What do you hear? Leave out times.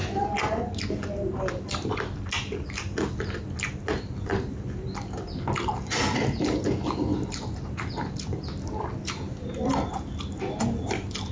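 A person chewing and crunching a mouthful of rice, spinach and crispy fried salted fish, with many short, irregular mouth clicks.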